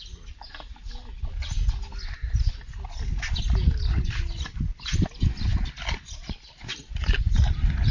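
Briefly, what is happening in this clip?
Brown bear eating apples, many sharp crunches as it bites and chews the fruit.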